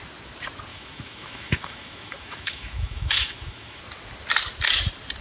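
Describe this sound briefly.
Scattered faint, sharp clicks of a semi-automatic pistol being handled.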